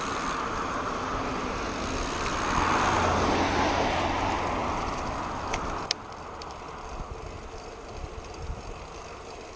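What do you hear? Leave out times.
Cars passing on the road alongside a moving bicycle, several rushing swells that rise and fade, over wind rumble on the action camera's microphone.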